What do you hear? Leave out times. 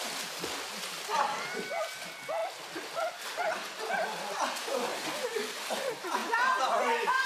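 Water splashing and churning as two swimmers thrash through a small pool.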